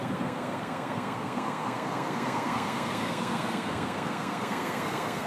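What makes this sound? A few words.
road traffic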